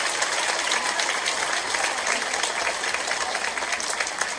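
A large audience applauding in an auditorium: a steady mass of many hands clapping, which starts to thin out near the end.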